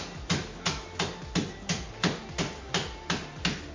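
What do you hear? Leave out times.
Raw chicken being pounded flat in a plastic bag.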